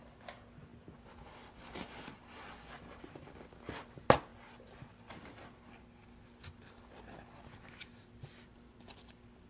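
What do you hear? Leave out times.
White sponge nail buffer rubbed against a fingernail. Faint handling and a sharp tap come first.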